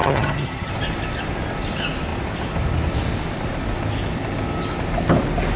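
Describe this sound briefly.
A BT electric reach truck's mast lowering its forks, with a steady low mechanical noise.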